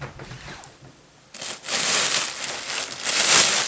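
Packaging rustling and crinkling as it is handled: a short rustle, a moment of near silence about a second in, then steady rustling to the end.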